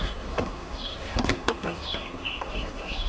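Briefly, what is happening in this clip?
Ducklings peeping in short, high, repeated chirps, with a sliding patio door opening and a few sharp knocks.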